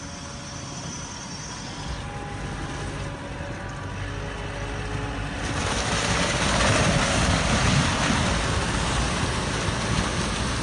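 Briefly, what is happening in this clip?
Sherp amphibious ATV's diesel engine running steadily.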